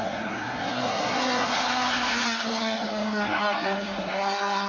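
A classic Japanese race car's engine running hard as it approaches and passes close by. The rush of noise is strongest about two seconds in, and the engine note drops a little as the car goes past.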